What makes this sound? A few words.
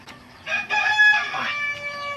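chicken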